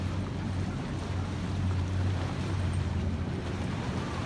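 Steady low drone of motorboats and jet skis out on a lake, mixed with wind on the microphone and small waves at the shore.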